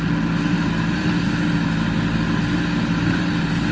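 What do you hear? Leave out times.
JCB 3DX backhoe loader's four-cylinder diesel engine running steadily while the backhoe arm works, with a few faint knocks as the bucket works against the concrete culvert.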